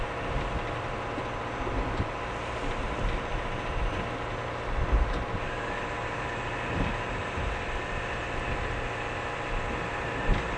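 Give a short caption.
A fishing boat's engine running steadily, a hum of many fixed tones, with a few short knocks and clatters of gear on deck.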